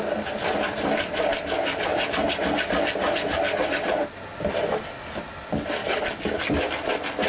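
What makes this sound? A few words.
spoon stirring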